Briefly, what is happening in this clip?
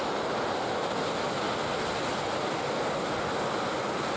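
Ocean surf breaking close by.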